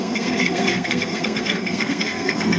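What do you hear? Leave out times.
Potter's wheel running steadily while wet clay is rubbed and shaped by hand on it, giving a continuous running noise with faint steady tones.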